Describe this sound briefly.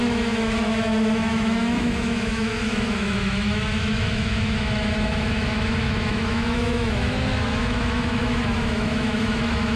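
Remote-controlled camera drone's motors and propellers whirring steadily in flight, several pitches held together and wavering slightly up and down as the throttle changes.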